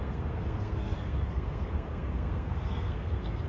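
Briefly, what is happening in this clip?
Outdoor ambience.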